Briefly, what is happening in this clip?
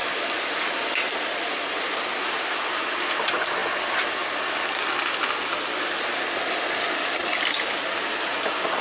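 Vegetable pakoras (battered fritters) deep-frying in a pot of hot oil: a steady sizzle with frequent small pops and crackles.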